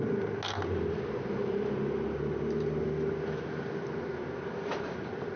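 Sealed card boxes set down flat on a table with a sharp knock, then a lighter knock and a brief scrape about half a second in. A steady hum runs underneath.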